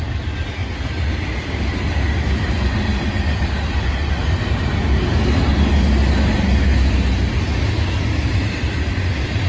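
Florida East Coast Railway freight cars, covered hoppers and gondolas, rolling past on the rails with a steady, heavy low rumble that grows loudest about halfway through.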